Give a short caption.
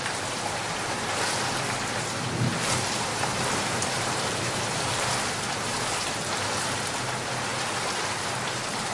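A steady, even hiss like falling rain, with a faint low hum underneath.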